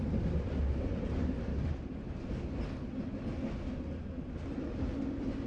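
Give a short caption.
Freight cars rolling and rattling over the rails, heard from aboard the train, with wheel clickety-clack.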